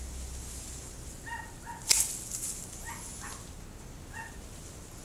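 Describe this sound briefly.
Hand pruning shears snipping Japanese maple branches.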